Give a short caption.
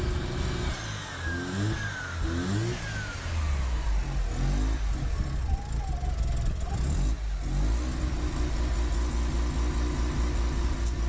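Mazda RX-7's bridge-ported 13B rotary engine running.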